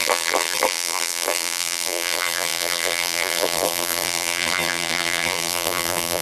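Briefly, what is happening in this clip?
Skewered tiger prawns deep-frying in hot oil in an aluminium uruli: a steady sizzle with frequent sharp pops and crackles.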